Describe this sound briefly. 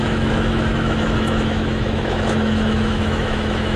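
Steady engine hum with road and wind noise from a vehicle cruising along a city street.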